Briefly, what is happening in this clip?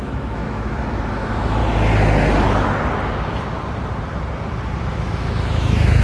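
Road traffic: vehicles passing one after another on a paved road, four passes that each swell and fade, over a steady low rumble.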